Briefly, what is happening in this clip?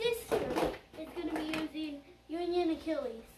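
A child talking in short phrases that the recogniser did not make out.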